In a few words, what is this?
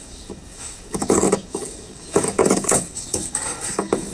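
scissors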